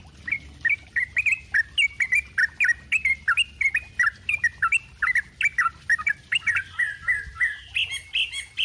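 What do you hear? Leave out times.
Mixed songbird recording of white-rumped shama, yellow-vented bulbul and wambi: a near-continuous stream of quick chirping and trilling notes.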